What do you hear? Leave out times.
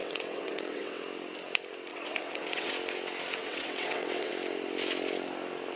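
Crackling and rustling from a small wood cooking fire and dry leaves and twigs being handled.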